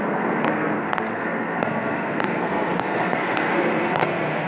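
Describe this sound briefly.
A necklace pendant tapping against a phone held to the chest.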